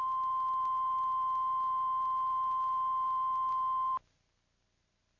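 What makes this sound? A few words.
tone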